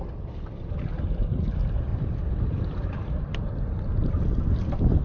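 Wind rumbling across the microphone on a small boat at sea, with water lapping at the hull. Two or three brief sharp clicks stand out in the second half.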